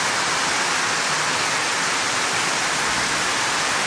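Floodwater rushing down a parking-garage ramp and pouring into the flooded garage: a loud, steady rush of water.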